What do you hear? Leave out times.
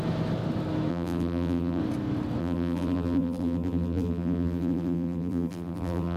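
Car engine heard from inside the cabin during hard track driving, its pitch climbing under acceleration and falling back at gear changes and braking.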